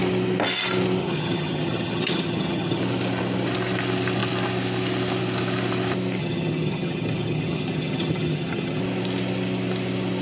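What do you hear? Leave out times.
Home cooking at the stove.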